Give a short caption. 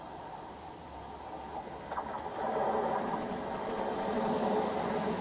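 A Class 170 Turbostar diesel multiple unit approaching.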